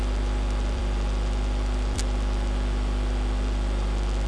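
Steady low electrical hum with faint hiss, the background noise of the recording, with one faint click about two seconds in.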